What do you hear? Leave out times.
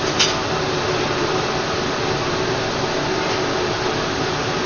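Steady background noise, like a fan or a busy street.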